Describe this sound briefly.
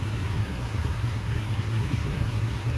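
A steady low rumble, with a faint thin high tone held above it.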